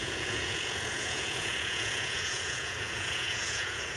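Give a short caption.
Airbus A330's twin jet engines running at low thrust as the airliner taxis.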